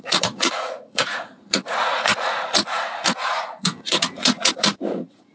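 Small magnetic balls snapping onto a block of magnetic balls: a quick, irregular series of sharp clicks with softer rattling between them.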